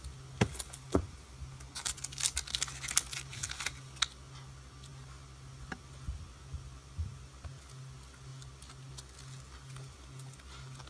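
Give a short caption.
Hands handling a manga paperback and clear plastic mini binders.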